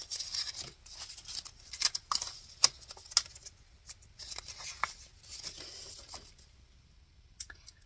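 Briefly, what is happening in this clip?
Clear plastic binder pockets and paper bills rustling and crinkling as they are flipped and handled, with scattered light clicks and taps.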